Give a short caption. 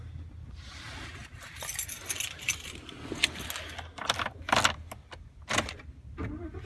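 Keys jangling and clicking as the key goes into the ignition of a Ford F-150 and is turned.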